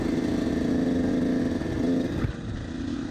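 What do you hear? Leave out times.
Honda CR125 two-stroke dirt bike engine on the move.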